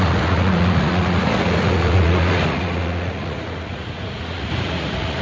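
Road traffic passing on a toll road: a steady rumble of vehicles, loudest about one and a half seconds in and easing after.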